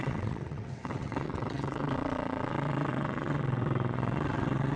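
A motor vehicle's engine running steadily, growing louder about one and a half seconds in and then holding level, with a few short knocks before it.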